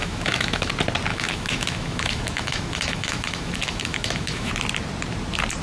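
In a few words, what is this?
plastic bag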